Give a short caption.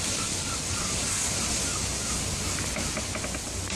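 A dog nosing a ball around on patio paving.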